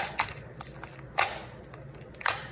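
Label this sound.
slime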